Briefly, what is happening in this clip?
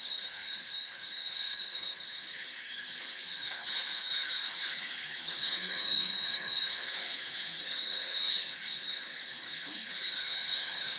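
Electric motors and twin stacked rotors of a small indoor RC toy helicopter in flight: a steady high-pitched whine that wavers, dipping and rising in pitch.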